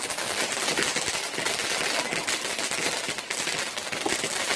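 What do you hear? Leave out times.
Consumer New Year's fireworks.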